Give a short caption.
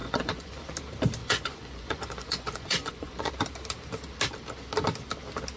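Torque screwdriver tightening the terminal screws on a consumer unit's breakers: a scattered series of sharp clicks and small knocks.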